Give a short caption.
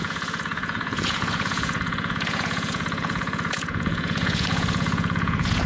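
An engine runs steadily in the background, a continuous drone.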